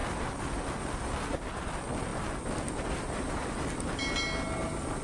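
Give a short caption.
Steady rumble of wind and engine while riding a motorcycle along a road.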